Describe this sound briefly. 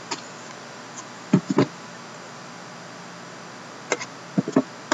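Cardboard trading-card boxes and their plastic shrink wrap being handled: scattered clicks and knocks.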